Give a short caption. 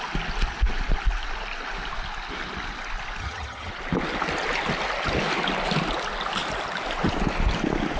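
Creek water rushing over rocks.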